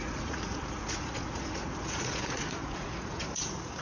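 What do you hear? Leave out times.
Crabs boiling in a large enamel stockpot: a steady bubbling hiss, with scattered light clinks.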